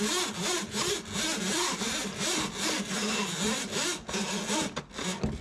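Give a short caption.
Electric drum-type drain cleaning machine running, its cable spinning and rattling in a grease-clogged kitchen drain line.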